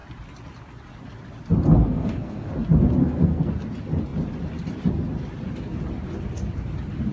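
A clap of thunder breaks suddenly about one and a half seconds in and rolls on with two more surges, slowly fading, over steady rain.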